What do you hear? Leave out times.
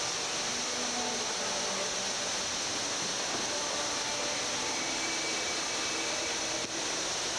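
Steady rushing of falling water from artificial waterfalls, with a faint murmur of distant crowd voices.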